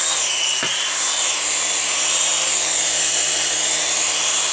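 Syma S107 toy helicopter's small electric motors whining high and steady as its coaxial rotor blades spin, with a single sharp click about a second in.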